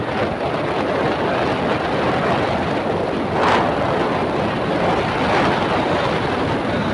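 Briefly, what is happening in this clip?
Steady loud rush of a moving vehicle, with wind on the microphone, while riding along a road.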